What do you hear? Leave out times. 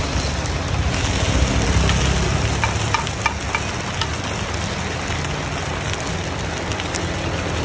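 Coconut cake batter sizzling in a cast-iron mold pan, with a metal spoon clicking and scraping against the pan now and then.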